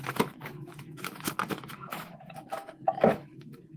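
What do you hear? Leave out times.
Paper banknotes rustling and crinkling as hands pull them out of an opened tin money bank, with scattered clicks and knocks.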